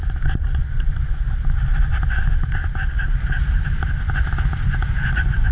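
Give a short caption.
Wind buffeting the camera microphone with a heavy rumble as a snowkiter is pulled over snow, over a steady hiss and scrape of skis on the snow.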